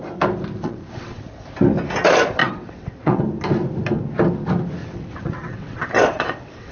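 Metal legs of a portable mangal rotisserie grill being pushed into their sockets by hand, giving several knocks and clanks with rubbing and scraping between them. The loudest knocks come about two and a half seconds in and near the end.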